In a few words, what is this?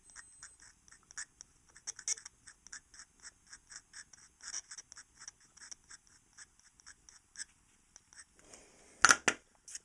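scratching tool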